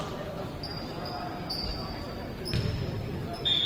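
A volleyball bouncing once on a hardwood gym floor, ringing out in the large hall. A few faint high squeaks come before it, and a brief, louder high steady tone near the end.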